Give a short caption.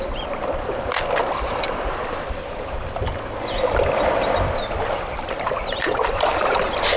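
Seawater lapping and gurgling among breakwater rocks, with a few sharp clicks.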